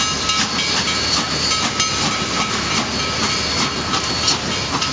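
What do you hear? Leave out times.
Steam locomotive No. 734, a 2-8-0, running past with a steady hiss of steam and the clatter of the train on the rails.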